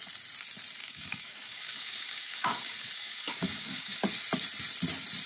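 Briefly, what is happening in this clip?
Fried rice sizzling in a non-stick frying pan as a wooden spatula stirs and tosses it, with a steady hiss and frequent quick taps and scrapes of the spatula against the pan.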